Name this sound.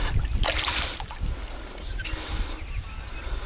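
fish splashing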